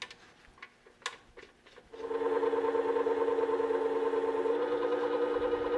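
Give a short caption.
A bench-top sharpening machine with a horizontal abrasive disc: a few light clicks.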